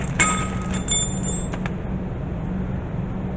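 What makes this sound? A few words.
metal hardware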